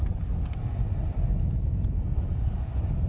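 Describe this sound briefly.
Steady low rumble of open-air ambience.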